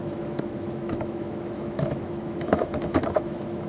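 Typing on a computer keyboard: a few separate keystrokes, then a quicker run of several keys near the end.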